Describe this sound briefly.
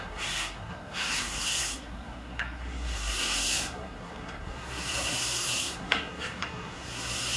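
A wetted diamond file in an edge-guide tool drawn along a ski's steel edge.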